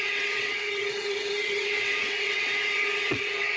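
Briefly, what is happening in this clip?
Armor All AA12V1 12-volt handheld car vacuum running steadily: a motor whine over a hiss of airflow as the nozzle works over cloth upholstery and carpet.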